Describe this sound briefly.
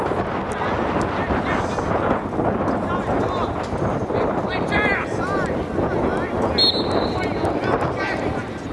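Many overlapping voices calling and shouting during a lacrosse game, with wind buffeting the microphone.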